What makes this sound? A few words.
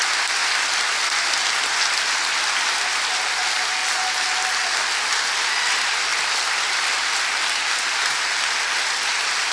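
applause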